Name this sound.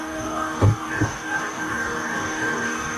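mouse click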